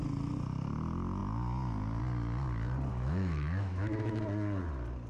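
Enduro motorcycle engine running on the trail. It holds a fairly steady throttle at first, then is blipped up and down repeatedly in the second half, its pitch rising and falling with each twist of the throttle.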